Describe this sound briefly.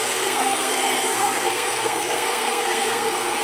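Braun immersion hand blender running steadily with its head submerged, puréeing thick, chunky tomato marinara sauce in a pot to make it smooth.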